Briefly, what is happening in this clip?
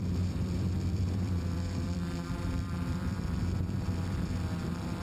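Radio-controlled ring-wing model airplane flying, its motor and propeller droning steadily, with the pitch drifting slightly as it moves about the sky.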